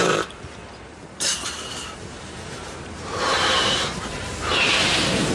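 A woman snoring heavily. It opens with a sudden, very loud snort, then a shorter snort, then two longer rasping snores a little over a second apart.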